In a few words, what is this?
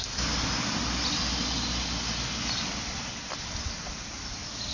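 bird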